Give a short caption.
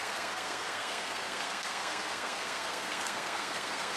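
Steady rain falling on wet pavement: an even hiss with scattered sharper ticks of individual drops.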